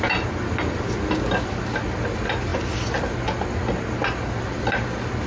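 Camshaft of a Chevrolet small-block 400 being worked out of the block by hand: light, irregular metal clicks as the cam catches in its bearing bores, the sharpest about half a second in and twice near the end.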